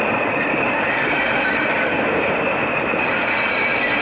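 A pair of British Rail Class 20 diesel locomotives, with English Electric eight-cylinder engines, running slowly along the track. The engines drone steadily, with a high-pitched whine on top.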